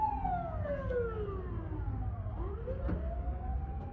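Emergency vehicle siren wailing: a held high note slides slowly down for about two seconds, then climbs back up and holds again, over a low street rumble.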